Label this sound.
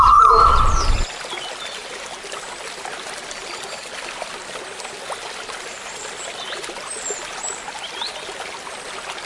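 water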